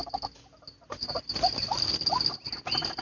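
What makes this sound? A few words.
waterhen call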